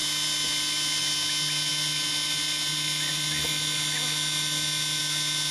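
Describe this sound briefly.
Steady electrical hum made of several constant tones, the self-noise of the recording, with a few faint brief chirps here and there.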